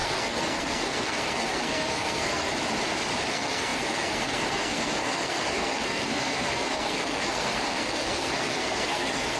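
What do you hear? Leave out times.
Running water, like a stream, making a steady, even rush with no breaks or changes.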